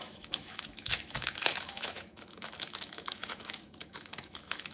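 Small clear plastic jewelry packet crinkling and crackling in the fingers as earrings are worked out of it, in irregular bursts that are busiest between one and two seconds in.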